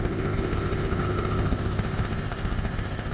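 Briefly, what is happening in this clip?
Motorcycle engine running while riding.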